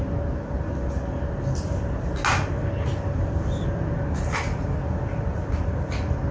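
A white plastic toy bubble gun being handled and fitted together: scattered light plastic clicks, with one sharper, louder click about two seconds in, over a steady background hum.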